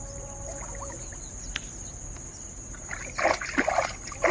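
A hooked fish splashing at the water's surface on the line, with a few short, irregular splashes in the last second and a half.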